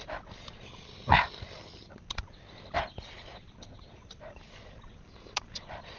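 Scattered mouth noises from two men eating sour fruit with chili salt: sharp intakes of breath, lip smacks and short throaty sounds. One louder one comes about a second in.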